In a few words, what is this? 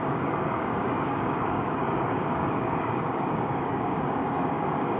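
aircraft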